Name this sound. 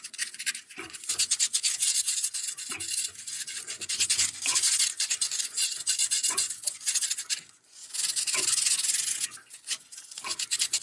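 sanding cloth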